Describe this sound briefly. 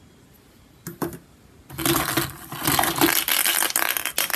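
Hollow plastic Easter eggs clattering and knocking against each other and the plastic tub as they are handled and opened, in several spells of rattling with quiet stretches between.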